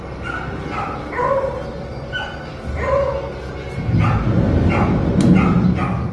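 A dog yipping in short high calls, several times over. A single sharp click comes about five seconds in.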